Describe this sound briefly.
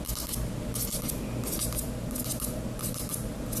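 A lit candle in a small metal tin crackling close up: a quick, irregular run of small sharp pops that goes on steadily.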